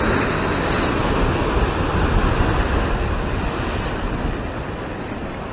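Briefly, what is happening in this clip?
Ocean surf washing over a rocky shore ledge.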